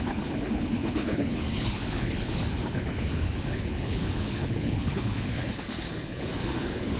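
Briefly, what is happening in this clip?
Norfolk Southern double-stack intermodal freight train's container-laden well cars rolling past, steel wheels clattering on the rails in a steady rumble.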